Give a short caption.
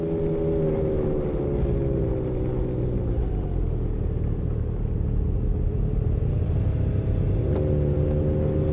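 Ski-Doo Renegade's 900 ACE Turbo three-cylinder engine running at steady trail speed.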